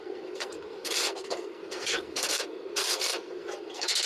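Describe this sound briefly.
A flat steel piece scraped, tapped and knocked against the steel scrollwork of a welded window grill as it is shifted into position by hand.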